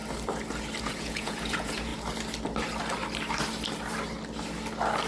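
Plastic spoon stirring grated bar soap into hot water in a plastic basin to dissolve it: faint sloshing with light, scattered clicks of the spoon against the basin.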